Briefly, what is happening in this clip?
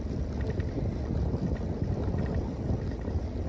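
Wind buffeting the microphone of a moving bicycle, with a steady low rumble from the tyres rolling over brick pavers.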